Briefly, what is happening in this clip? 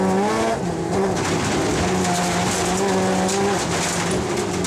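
BMW M3 rally car's engine heard from inside the cabin at full stage pace, its pitch repeatedly climbing under throttle and dropping through gear changes, over the noise of the tyres on snow and gravel.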